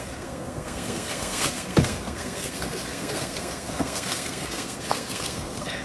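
A hand rubbing and wiping across the surface of a cardboard box to clear off grime, a faint scuffing, with one sharp knock a little over one and a half seconds in and a few light ticks later.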